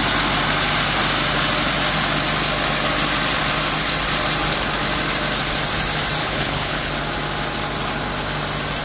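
Kubota MU5501 tractor's four-cylinder diesel engine running steadily under load as the 4WD tractor works a rotary implement through deep paddy-field mud, growing a little fainter about halfway through.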